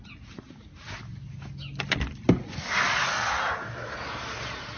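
A few clicks and a sharp knock, then about a second of scraping noise that slowly fades: a wooden tack locker being opened.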